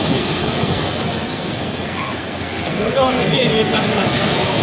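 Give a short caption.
Surf breaking steadily on a sandy beach.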